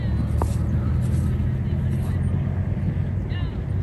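A motor vehicle's engine idling steadily close by, a low even hum.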